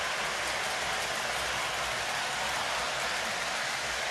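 O gauge model train running around its track: a steady rolling noise with a low rumble.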